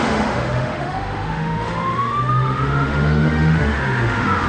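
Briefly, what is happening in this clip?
An emergency vehicle siren wailing.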